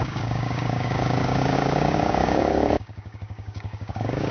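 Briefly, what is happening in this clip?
Big Boy TSR 250 motorcycle on its stock exhaust being ridden, the engine running under load with its pitch rising again and again as it pulls through the gears.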